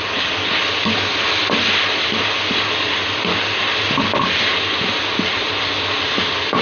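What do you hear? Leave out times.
Shredded cabbage, carrot and red bell pepper sautéing in a wide metal wok: a steady sizzle.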